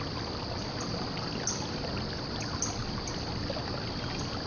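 Light, sharp metallic clicks of a small bolt and K-nut being handled and fitted through a steel door hinge on a wire-mesh cage, a handful of them spread out, the clearest about two seconds in, over a steady faint hiss.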